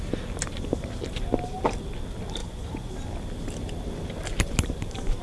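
Close-miked mouth sounds of someone chewing a soft steamed pork bun (Thai Po): wet smacks and small clicks. A few louder clicks come near the end.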